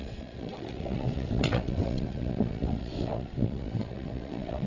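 Steady rumbling noise aboard a small boat under way, with a few sharp knocks and clicks on deck; the loudest knock comes about a third of the way in.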